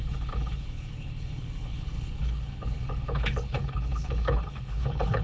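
Bobcat E35i mini excavator's diesel engine running steadily while digging. From about three seconds in there is a run of short knocks and scrapes from the bucket and arm working the ground.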